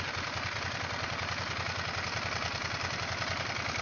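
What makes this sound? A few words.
motorcycle engine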